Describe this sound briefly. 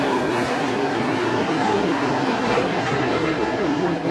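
Several UMP dirt modified race cars' V8 engines running hard around a dirt oval, a loud continuous roar of many engines at once. It swells louder a few times as the cars come nearer.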